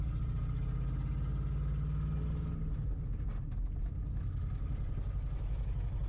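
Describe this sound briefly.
The 5.8-litre V8 of a 1989 Ford F250 running loud with no exhaust system, heard from inside the cab while the truck drives.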